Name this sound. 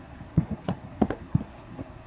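handling noise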